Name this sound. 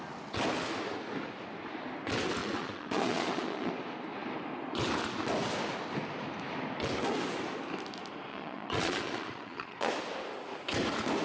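fireworks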